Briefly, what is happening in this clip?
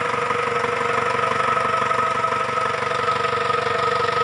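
Freshly overhauled Isuzu 4HF1 four-cylinder diesel engine idling: a steady, even diesel clatter with a constant whine over it.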